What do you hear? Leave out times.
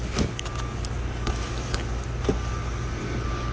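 Steady low rumble, with a few light clicks and taps of the metal fan blade hub being worked onto the condenser fan motor's shaft.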